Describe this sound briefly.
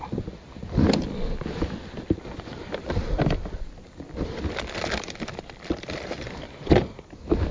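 Fishing tackle being handled in a plastic kayak: rummaging in an open plastic tackle box, with rustling and irregular knocks and clatters of gear against the hull.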